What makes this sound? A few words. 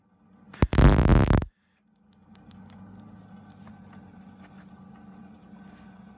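MIG welder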